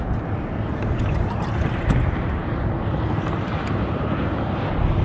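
Steady wind rumble on the camera microphone, with a few faint ticks.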